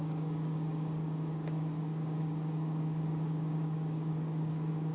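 A steady low hum under an even hiss, with one faint tick about one and a half seconds in.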